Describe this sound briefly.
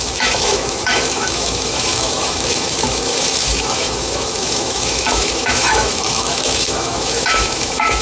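Fried rice sizzling in a coated pot while a wooden spatula stirs and scrapes through it, with a few sharp clicks of the spatula against the pot at irregular moments.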